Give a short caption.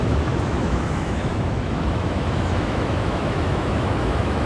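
Wind blowing across the microphone outdoors, a steady rushing noise with an uneven low rumble.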